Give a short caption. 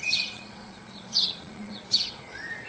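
Garden birds calling.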